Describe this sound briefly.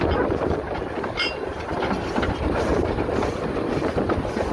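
A 2 ft gauge Avonside steam locomotive and its train running along the track: a steady rumble and rattle of wheels and coaches, with sharp clacks now and then over the rail joints.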